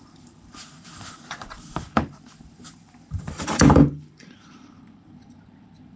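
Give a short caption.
Small metal gearbox parts and hand tools being handled on a rubber work mat: scattered light clicks.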